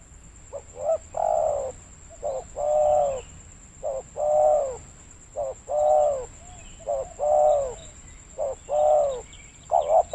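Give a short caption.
Spotted dove cooing.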